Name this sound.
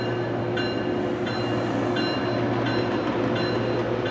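train bell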